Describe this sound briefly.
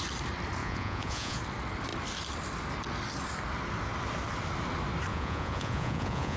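Steady outdoor traffic noise.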